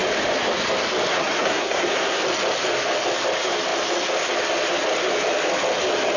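Lionel O-scale J1e Hudson model steam locomotive and its train running on three-rail track: a steady, even noise of metal wheels on the rails and the running gear, with no breaks.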